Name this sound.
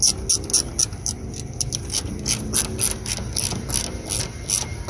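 ratchet wrench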